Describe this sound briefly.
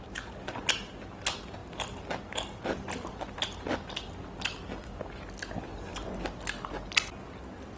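Close-miked eating sounds of a person chewing and biting into whole fried fish eaten by hand, with frequent sharp, irregular mouth clicks and crunches.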